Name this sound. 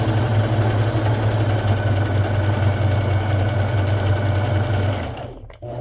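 sewing machine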